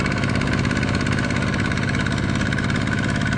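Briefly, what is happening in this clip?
Kubota ZT120 single-cylinder diesel on a two-wheel walking tractor, chugging steadily under load as it hauls a trailer of rice sacks through mud and water.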